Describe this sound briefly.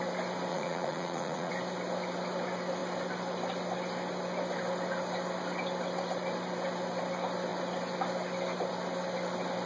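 Aquarium filter running: a steady low hum under an even hiss of moving, bubbling water.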